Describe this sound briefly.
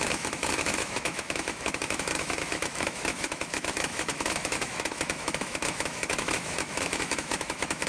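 Fireworks going off in a dense, unbroken barrage of rapid cracks and bangs, with no pause.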